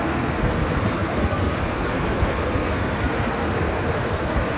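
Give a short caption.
Heavy rain from an incoming typhoon falling in a steady, dense downpour, with the wind gusting through it.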